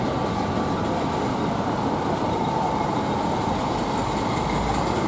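Steady road and engine noise of a car driving along, with a faint steady whine.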